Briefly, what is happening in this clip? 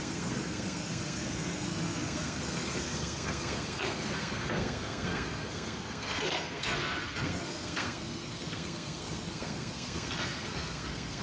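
Blister-tray thermoforming machine running.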